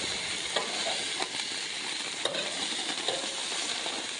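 Hamburger patties sizzling steadily on a hot grill grate. A metal spatula scrapes and clicks against the grates a few times as the patties are lifted and flipped.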